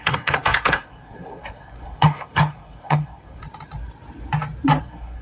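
Computer keyboard keys clicking: a quick cluster of presses in the first second, then single clicks every second or so.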